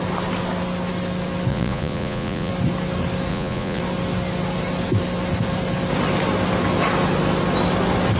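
A steady low hum with a fainter higher tone held over it, and a few faint clicks.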